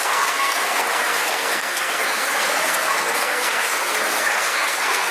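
Audience applauding steadily, a dense patter of many hands clapping, with a few voices calling out.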